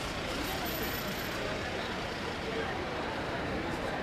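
A line of cars passing close by, one after another, with engine and tyre noise, over the voices of a watching crowd.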